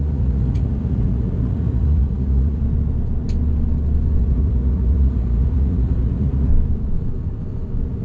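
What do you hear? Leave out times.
Caterpillar C13 ACERT diesel engine of a NABI transit bus, heard from the rear seats, pulling under load.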